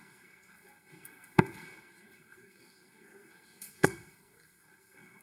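Two steel-tip darts striking a Winmau sisal bristle dartboard about two and a half seconds apart, each a single sharp thud that dies away quickly.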